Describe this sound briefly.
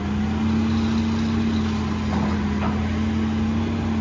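Case CX225SR tracked excavator's diesel engine running steadily.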